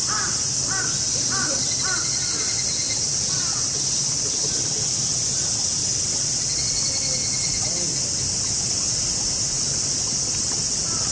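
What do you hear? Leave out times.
Steady, high-pitched drone of a summer insect chorus.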